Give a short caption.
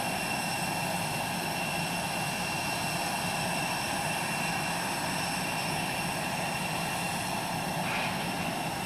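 Airbus A319 jet engines running under power close by: a steady rushing jet-blast noise with a high, steady whine over it.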